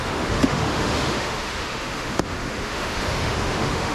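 Surf washing on a pebble shore, with wind on the microphone. One sharp knock about two and a half seconds in, from a machete cutting into a green jelly coconut.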